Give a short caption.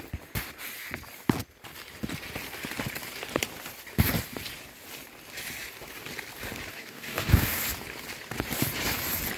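Footsteps on soil and the rustle of maize leaves brushing past someone walking along a row of corn, with many irregular sharp knocks.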